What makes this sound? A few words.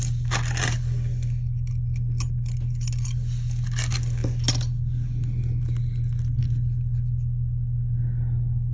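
jewelry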